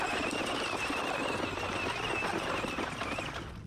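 RC dune buggy running on loose dirt: a steady, high motor whine over the gritty rattle of its tyres spinning and scattering dirt and gravel. The whine stops about three and a half seconds in and the sound fades as the buggy moves away.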